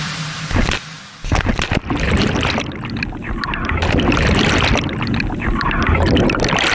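A person splashing into the water off a water slide, with a loud rush of spray, followed by the muffled bubbling, gurgling and knocking of water around a camera that goes underwater.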